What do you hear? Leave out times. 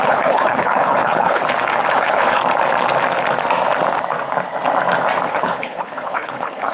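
A pot of gochujang stew with potatoes and zucchini boiling hard, its thick broth bubbling with many small pops.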